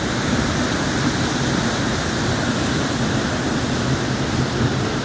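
Waterfall plunging into a rocky pool: a loud, steady rush of falling water.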